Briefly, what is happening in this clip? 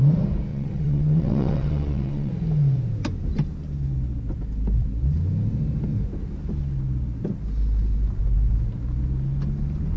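BMW E92 M3's S65 V8 with an M Performance exhaust, heard from inside the cabin while revving and accelerating.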